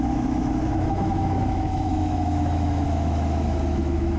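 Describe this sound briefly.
Honda NC750X motorcycle's parallel-twin engine running while the bike is ridden.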